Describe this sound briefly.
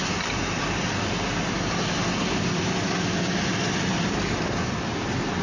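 Engine and road noise heard from inside a moving vehicle's cabin, steady throughout.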